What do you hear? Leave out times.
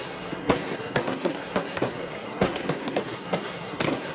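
100-shot Thunder King firework cake firing.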